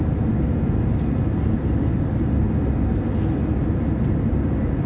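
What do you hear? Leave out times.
Steady drone of an Airbus A320-family airliner's jet engines and rushing air as heard inside the cabin during the climb after takeoff. It is even and mostly low-pitched, with a few faint steady tones above it.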